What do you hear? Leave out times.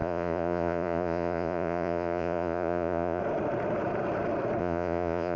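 Steady, unbroken noise of a running vehicle.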